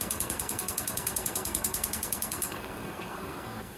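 Gas stove's spark igniter ticking rapidly, about eleven clicks a second, as the burner is lit under a pot of water, then stopping after about two and a half seconds.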